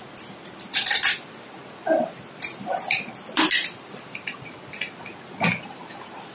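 Daido Daimos 6000 spinning reel being handled and worked by hand: a scattered series of soft clicks and light knocks from its parts, about one every second or so.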